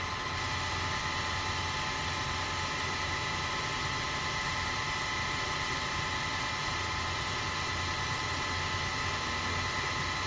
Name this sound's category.
Sound effects > Other mechanisms, engines, machines